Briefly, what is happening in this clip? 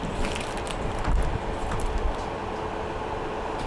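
Irregular light clicks and taps from hand work at a microsoldering bench, over a faint steady hum.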